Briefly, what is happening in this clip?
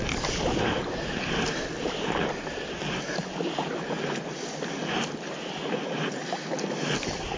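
River water splashing around a kayak.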